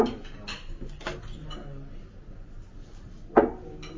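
Cups and crockery clinking on a table, with several sharp clinks in the first half.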